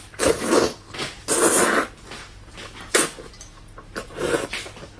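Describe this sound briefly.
Slurping and wet chewing of a soft, saucy braised eggplant.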